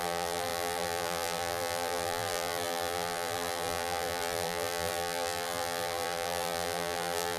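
A steady mechanical hum, unchanging throughout, with a constant hiss over it.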